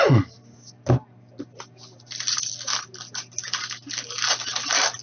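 A hockey card pack wrapper crinkling and tearing as it is opened by hand, a dense crackling lasting about three seconds from just before the middle. A short loud burst right at the start and a click about a second in.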